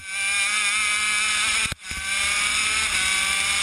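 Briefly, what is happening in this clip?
Honda CR80 two-stroke single-cylinder shifter kart engine heard from on board, revving up and down in pitch through the gears and corners, with several brief momentary drops in the engine sound.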